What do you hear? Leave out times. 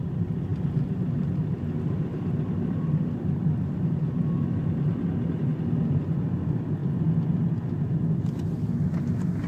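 Steady low engine and road noise of a car driving slowly in traffic, heard from inside the cabin.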